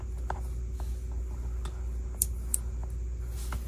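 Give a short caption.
Plastic Lego pieces being handled and pressed together.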